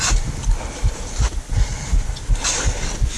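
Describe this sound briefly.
A climber's steps and body movement jostling a carried microphone.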